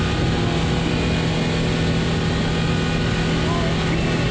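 A motorboat's engine running at a steady cruise: a loud, even drone heard from inside the boat's cabin.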